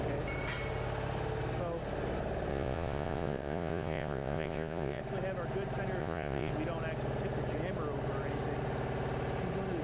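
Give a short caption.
Munitions lift truck ('jammer') engine running loudly and steadily, a constant low hum.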